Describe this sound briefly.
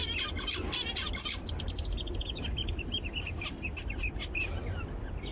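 A group of caged zebra finches calling.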